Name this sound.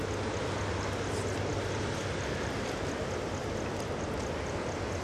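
engine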